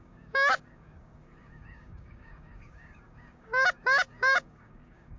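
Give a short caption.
Loud, close goose honks, each breaking sharply upward in pitch.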